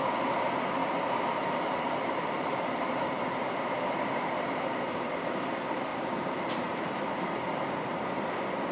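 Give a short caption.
Düsseldorf Stadtbahn light-rail car running along the track, heard from inside the car.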